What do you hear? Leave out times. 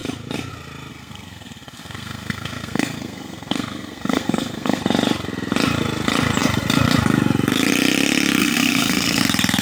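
Honda Titan small single-cylinder four-stroke motorcycle revving hard as it is ridden up a steep dirt bank, with the throttle blipped on and off in short surges.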